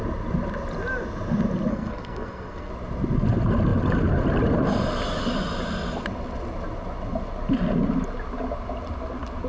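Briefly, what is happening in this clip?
Underwater scuba breathing.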